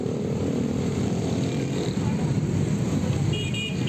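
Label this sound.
street traffic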